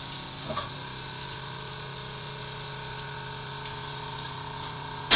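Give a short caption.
Scattered clicks of equipment being handled at a toilet.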